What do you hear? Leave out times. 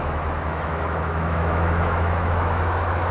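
Diesel locomotive engine running steadily out of sight.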